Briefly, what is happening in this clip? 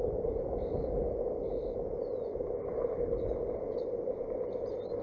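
Wind buffeting the nest-cam microphone: a steady rushing with a gusty low rumble that rises and falls. A few faint short high chirps come through now and then.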